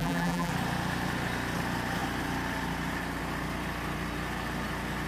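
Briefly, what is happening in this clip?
Briggs & Stratton single-cylinder engine of a REDVERG two-stage snowblower running steadily.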